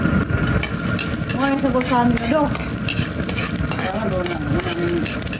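Sliced red onion and garlic sizzling in a hot steel wok, stirred and pushed around with a metal ladle that scrapes and clicks against the pan. A few brief pitched sounds come from the background about one and a half and three and a half seconds in.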